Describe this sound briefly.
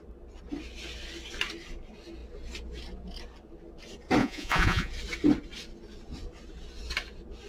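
Sheets of sublimation transfer paper being handled and shifted on a heat press.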